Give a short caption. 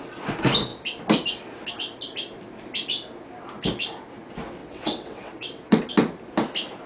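Alaskan Malamute prying with her teeth at the rim of a plastic barrel's lid.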